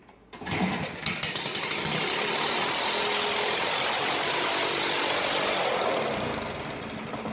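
3.5 hp Briggs & Stratton single-cylinder engine starting about half a second in and running loudly and steadily. It then winds down and stops shortly before the end.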